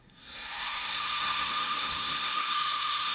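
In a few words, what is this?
air blower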